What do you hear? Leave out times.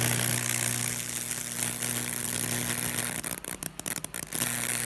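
High-voltage electricity arcing and burning through a wooden board, making Lichtenberg fractal burns: a loud electrical buzz with a deep hum under a crackling hiss.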